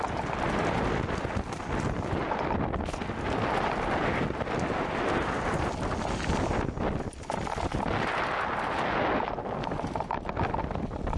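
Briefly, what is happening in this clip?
Specialized SX mountain bike clattering down a rough dirt and gravel trail: a dense, irregular run of knocks and rattles over tyre noise on the loose surface, with wind buffeting the microphone.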